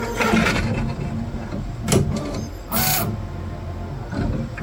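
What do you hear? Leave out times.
Voron 3D printer's stepper motors driving the toolhead through a series of short, quick moves, each a steady whine that starts and stops abruptly.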